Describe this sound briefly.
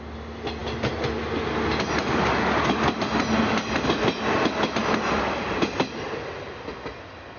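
Two-car Kanto Railway KiHa 310-series diesel railcar train pulling away from a station under power and passing close by. Its diesel engine drone builds as it approaches.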